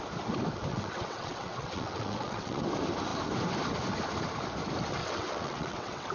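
Wind gusting on the microphone over small choppy sea waves lapping, an uneven rumbling rush that swells and fades.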